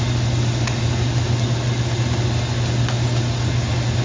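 A spatula knocks lightly against a frying pan three times while stirring, over a steady low hum.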